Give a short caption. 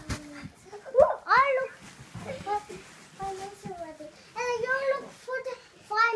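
Young children's high-pitched voices calling out in short bursts.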